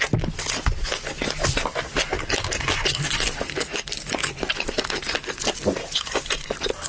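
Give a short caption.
Close-miked eating of crispy-skinned chicken: bites and steady chewing crunch through thin, crisp skin.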